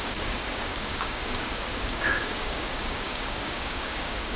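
A handful of light, sparse computer mouse clicks over a steady background hiss.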